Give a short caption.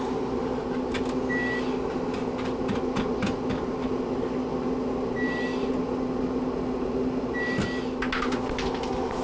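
Steady hum of a running Admiral side-by-side refrigerator, its freezer evaporator fan motor turning, with scattered clicks and two brief runs of a cordless drill-driver backing out the freezer back-panel screws.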